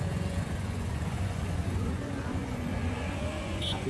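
Steady low rumble of a motor vehicle's engine and road noise, with faint voices in the middle.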